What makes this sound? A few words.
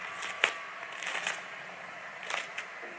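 scissors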